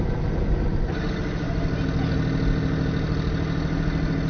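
Engine of a mussel-raft work boat running steadily with a low, even hum. It eases slightly about a second in and grows louder near the end.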